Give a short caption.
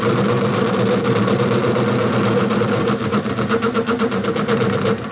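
Wood lathe running steadily with a cherry platter spinning on it, a cloth held against the turning wood while the bottom is buffed; the sound swells and falls back several times.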